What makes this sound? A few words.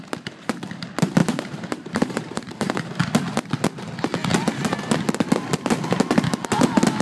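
fireworks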